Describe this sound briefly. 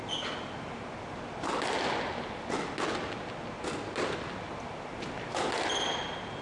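Squash ball being hit in a glass-backed court.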